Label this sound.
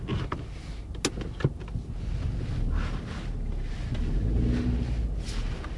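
car engine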